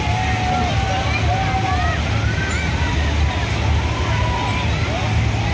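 Busy fairground noise: a steady low mechanical rumble from the running ride machinery, with crowd voices over it. The sound breaks off briefly near the end.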